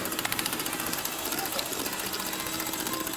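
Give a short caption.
A small electric motor running steadily with a fast buzzing rattle.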